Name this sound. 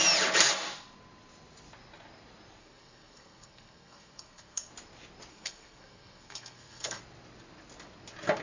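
cordless drill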